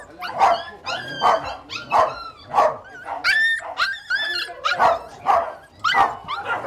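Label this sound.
dog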